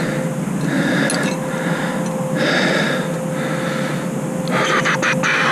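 A rock climber breathing hard on a strenuous lead, one breath every second or two. Near the end come a few sharp clicks of metal climbing gear.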